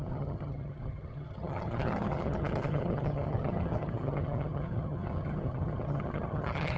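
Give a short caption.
Wind buffeting the microphone over a low rumble.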